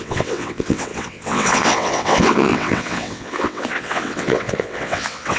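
Zipper of a nylon carrying case being run open, with irregular rasps, clicks and rustling of the case's fabric and a plastic bag as it is handled. The longest rasp comes about two seconds in.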